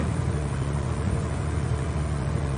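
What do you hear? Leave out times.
Hydraulic power unit of a scrap car-shell baler running steadily as its grab arm works, a constant low machine hum. Two brief metallic clanks stand out.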